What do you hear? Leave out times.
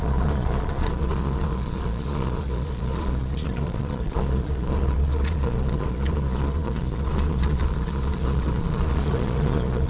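Wind buffeting the microphone of a camera riding on a bicycle, a steady low rumble, mixed with tyre noise and frequent rattling clicks from the bike over rough concrete and dirt paths.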